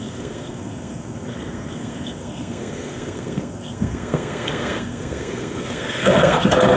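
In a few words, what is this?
handling noise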